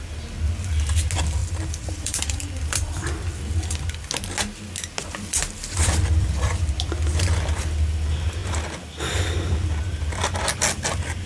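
Hands working a fashion doll free of its box packaging: scattered small clicks, rustles and scrapes of plastic and cardboard, with a longer rustle about eight and a half seconds in, over a low steady hum.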